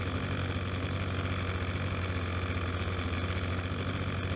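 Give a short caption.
An engine running steadily at a constant speed, a loud, unchanging drone with a strong low hum.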